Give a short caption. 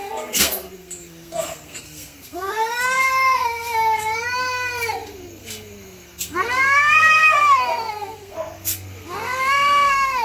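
Two cats caterwauling at each other in a standoff: long, drawn-out yowls that rise and fall in pitch, coming one after another.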